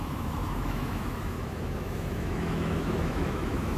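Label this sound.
road traffic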